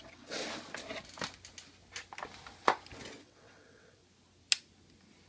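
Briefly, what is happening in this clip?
Scattered handling noises.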